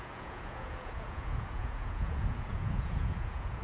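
Outdoor street ambience with wind rumbling on the microphone, growing louder and gusting irregularly in the second half. It cuts off suddenly at the end.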